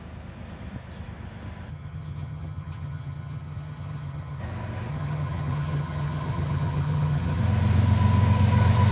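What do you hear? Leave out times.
Freight train on the rails: a coal train's diesel locomotives and hopper cars rumble past and fade away.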